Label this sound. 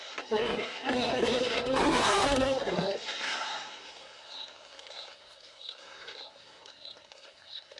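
frog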